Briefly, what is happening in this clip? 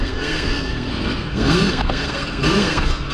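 Motocross bike engine being ridden hard, its note climbing and dropping again and again as the throttle opens and closes.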